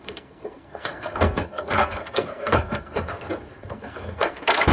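Plastic housing panels of a Victor Clavia RC-G15MD CD radio-cassette player being handled and pressed together during reassembly: irregular plastic clicks and knocks, with a loud thump near the end.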